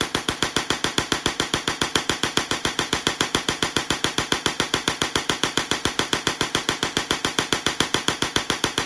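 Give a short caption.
Tesla coil sparks discharging in a rapid, evenly spaced train of sharp snapping cracks that keeps a steady rhythm and level throughout.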